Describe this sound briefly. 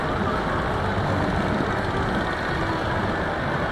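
A spinning roller coaster car being hauled up the chain lift hill: the lift chain and car give a steady mechanical running noise.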